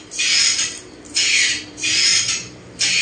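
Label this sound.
scraping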